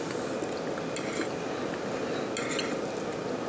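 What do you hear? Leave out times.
A fork clicking faintly against a plate a handful of times during a meal, over a steady background hiss.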